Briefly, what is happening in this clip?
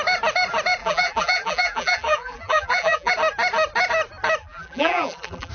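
A large flock of geese honking without pause, many calls overlapping.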